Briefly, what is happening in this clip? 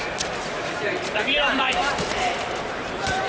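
Boxing arena crowd noise with scattered shouts from the crowd and corners, and several sharp thuds of gloves landing and feet on the ring canvas.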